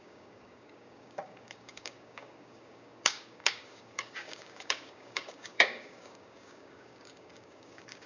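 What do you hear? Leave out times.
Torque wrench on the inner CV joint bolts at the transmission flange, giving sharp metallic clicks as each bolt reaches the set torque of 29 foot-pounds.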